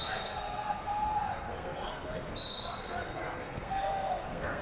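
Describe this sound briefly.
Busy wrestling tournament hall: many overlapping voices of coaches and spectators shouting and talking. Several short, shrill referee whistle blasts cut through, with occasional thuds of bodies hitting the mats.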